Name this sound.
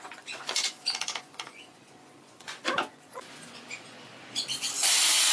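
impact driver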